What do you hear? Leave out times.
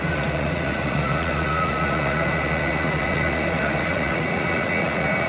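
Airbus A320 jet airliner running at idle while a tug pushes it back: a steady whine over a low hum.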